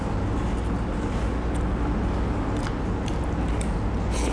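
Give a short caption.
Electric fan running close to the microphone, a loud steady rumble with a buzz, and a few light clicks over it.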